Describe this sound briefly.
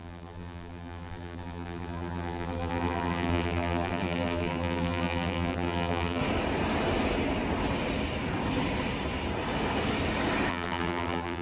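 Sydney Trains K-set double-deck electric train passing.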